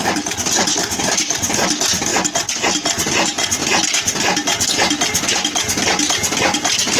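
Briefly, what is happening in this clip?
Old black stationary diesel engine running steadily, with a fast, even metallic clatter.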